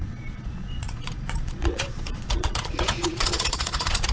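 Typing on a computer keyboard: quick keystroke clicks, few at first, then coming thick from about a second in, with a fast run of keys near the end.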